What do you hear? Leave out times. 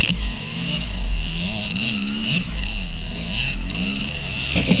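Dirt bike engine running at low speed and revving up and down unevenly as the bike is worked through deep snow and brush.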